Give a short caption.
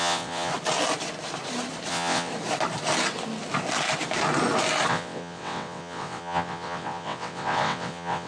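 Masking paper and tape being peeled off a painted plastic model and crumpled by hand.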